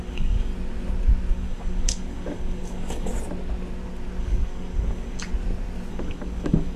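Wet squishing of juicy watermelon flesh being scooped with a spoon and fingers and chewed, with a couple of sharp clicks, over a steady low hum.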